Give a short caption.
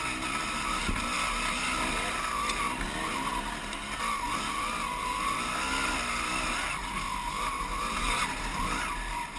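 Dirt bike engine running steadily while riding a trail, its revs rising and falling.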